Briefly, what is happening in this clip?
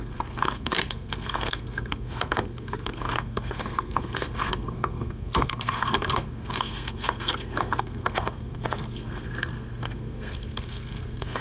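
Homemade paper-covered fidget cube being handled and fiddled with: irregular clicks, scratches and paper rustling.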